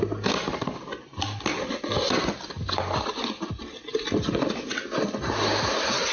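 Cardboard packaging handled as the box is opened and the inner cardboard tray is slid out: a string of sharp knocks and clicks, then a longer scraping rub of cardboard on cardboard near the end.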